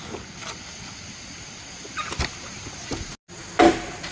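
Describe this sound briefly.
Firewood being chopped with a hand blade, irregular sharp chops and cracks into wood with splintering as pieces split off. A steady high chirr of insects runs behind.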